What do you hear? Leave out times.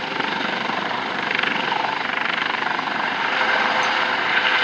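US Coast Guard MH-65 Dolphin helicopter flying past low.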